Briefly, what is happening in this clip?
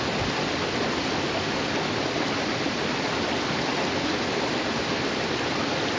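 Shallow stream running over rocks and stones, a steady rush of water.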